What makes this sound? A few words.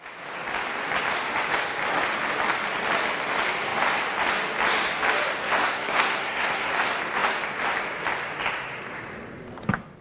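crowd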